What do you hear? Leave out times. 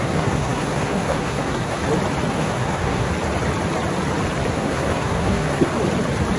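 River water running steadily over rocks: a constant, even rush with no breaks.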